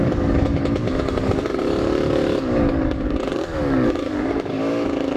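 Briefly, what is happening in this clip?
Kawasaki KX80 two-stroke dirt bike engine under way, its pitch climbing and falling back again and again as the throttle is opened and closed.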